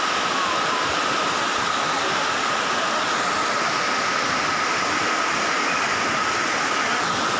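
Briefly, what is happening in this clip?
Courtallam Main Falls: water pouring down a rock face and splashing onto the rocks below, a steady, unbroken rushing.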